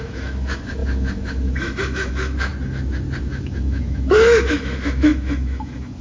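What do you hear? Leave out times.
A man gasping and whimpering in short, uneven breaths, about half a dozen times.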